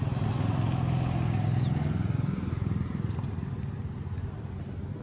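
A motorbike engine passing close by, growing louder to a peak about one and a half seconds in and then fading away.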